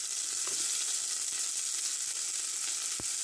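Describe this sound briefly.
Chopped onions sizzling as they fry in hot oil in a pan, a steady hiss with scattered light knocks of a utensil stirring against the pan.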